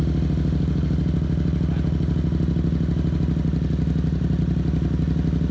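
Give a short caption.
A 2018 Yamaha XSR700's 689 cc parallel-twin breathing through a Two Brothers Racing full exhaust system with the baffles out.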